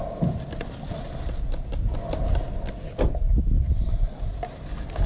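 Plastic exploding-target jars and their screw lids being handled, clicking and knocking, with one sharper knock about three seconds in, over a steady low rumble and hum.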